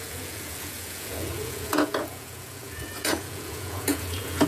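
Brinjal, onion and tomato sizzling in oil in a non-stick kadai as spice powder is stirred in with a steel spoon, with a handful of sharp knocks of the spoon against the pan about two, three and four seconds in.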